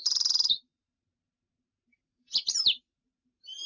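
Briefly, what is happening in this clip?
European goldfinch (chardonneret) singing: a long run of rapid, high twittering notes ending in a short buzzy trill.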